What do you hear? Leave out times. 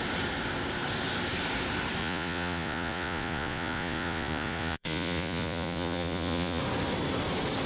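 Steady factory-floor machinery din from a machining plant: a continuous hiss with faint steady hums.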